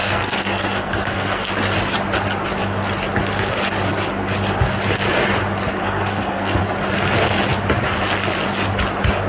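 Gloved hand squishing and kneading a wet grated-carrot mixture in a plastic bowl: soft, irregular squelching and plastic-glove rustle over a steady low hum, with a light knock near the end.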